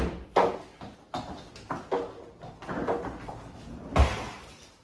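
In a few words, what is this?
door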